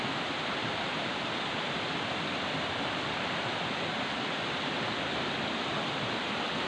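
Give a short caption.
Steady, loud rush of flowing water from a shallow, rocky stream near a waterfall.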